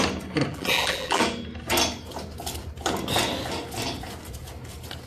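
Metal clinks, knocks and scrapes as a rubber engine mount is worked into place between a Peugeot 405 engine's mounting bracket and a steel tube frame. The sharpest knock comes about a second in.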